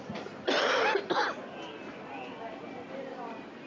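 A person coughing close by: one loud cough just under a second in, followed by a shorter one, over faint background chatter.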